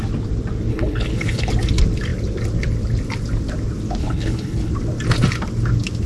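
Water pouring and splashing in small irregular spatters over a steady low hum, with one sharper knock a little before the end.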